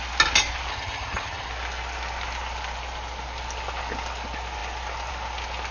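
Murukku deep-frying in hot oil in a kadai, a steady sizzle of bubbling oil. The bubbling shows it is still cooking, since it is ready once the bubbles stop. Two sharp clicks sound about half a second in.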